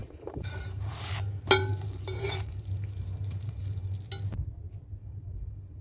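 Metal tongs scraping and clinking against a cast-iron flatbread griddle as the bread is turned over embers, with one sharp ringing clink about one and a half seconds in.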